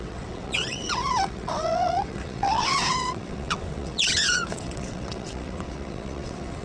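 A pet otter making four short, high whining calls in quick succession, each under a second long, with the pitch bending up and down.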